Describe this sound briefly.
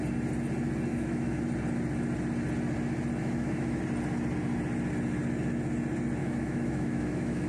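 GO Transit MP40PH-3C locomotive's EMD 16-710 two-stroke V16 diesel running steadily at close range: a loud, constant engine drone with a low pulsing beat.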